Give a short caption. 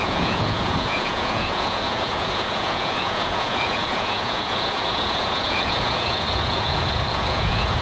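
Steady rain drumming on a tin roof, an even dense hiss, with a low rumble coming and going underneath and faint short chirps now and then.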